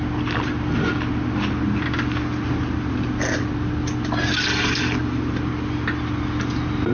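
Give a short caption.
Red wine being sipped and slurped at a tasting, air drawn through the wine in the mouth in short, wet, hissing bursts, over a steady low room hum.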